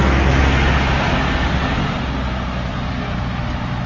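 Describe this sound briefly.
Road traffic: several cars passing one after another on a town road, the tyre and engine noise of each swelling and fading as it goes by, over a steady low rumble.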